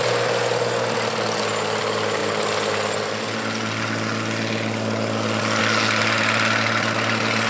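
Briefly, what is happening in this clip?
1959 John Deere 95 self-propelled combine running steadily while harvesting wheat.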